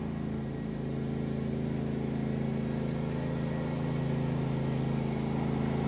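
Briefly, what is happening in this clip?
Riding lawn mower engine running steadily, getting louder as the mower drives closer.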